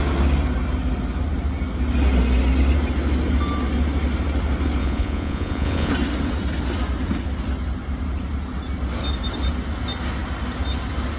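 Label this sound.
heavy machinery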